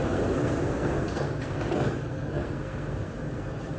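MRT train's sliding doors closing and shutting with a thump about two seconds in, over the steady hum of the carriage.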